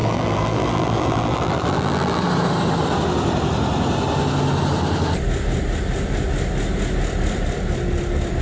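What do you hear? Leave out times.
Hitachi driverless metro train running through a tunnel: a steady rumble of wheels on rail with a traction-motor whine that slowly rises and falls in pitch.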